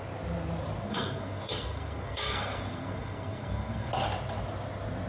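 Kitchen utensils knocking against cookware: four short, sharp clinks, the loudest about two and a half seconds in, over a low steady hum.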